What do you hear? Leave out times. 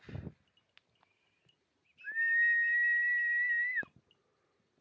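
A person whistling.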